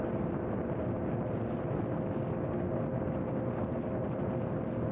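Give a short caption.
Motorcycle engine running steadily while riding, its note drifting slightly lower and back up, under a constant rush of wind and road noise on the microphone.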